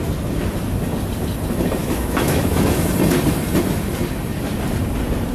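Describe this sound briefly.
Freight train boxcars and covered hoppers rolling past close by: a steady rumble of steel wheels on rail, with clickety-clack and scattered knocks as the wheels cross rail joints.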